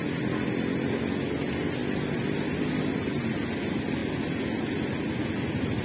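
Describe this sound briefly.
Steady low rumbling background noise with a faint hum, unchanging throughout.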